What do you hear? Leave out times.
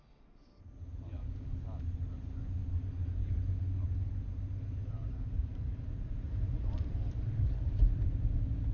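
Safari vehicle's engine and rumble as it drives along, steady throughout.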